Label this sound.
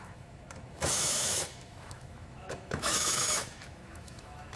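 impact driver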